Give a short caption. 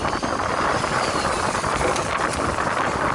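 Wind buffeting the microphone on the deck of a fishing boat, over the rush of a rough sea, with a few short louder bursts.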